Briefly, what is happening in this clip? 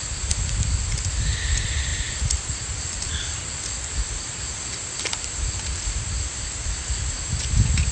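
Night insects chirring steadily in a fast, high-pitched pulse.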